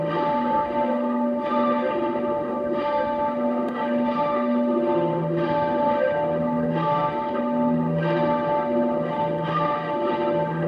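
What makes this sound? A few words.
church bell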